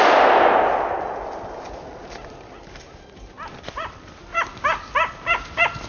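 A single gunshot at the very start, its echo rolling away through the forest over about two seconds. From about three and a half seconds in, a Finnish spitz barks over and over in quick succession.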